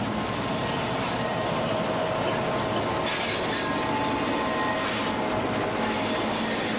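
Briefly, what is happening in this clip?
HO scale model train passing close by: the two diesel switcher models' motors and the freight cars' wheels running on the rails, a steady rolling noise with a faint whine.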